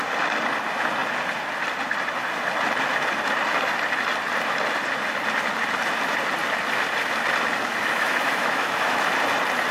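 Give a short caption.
Steady crunching and grinding of broken pancake ice against the hull of a large ice-coated Great Lakes freighter pushing slowly through the ice, growing louder as the bow draws near.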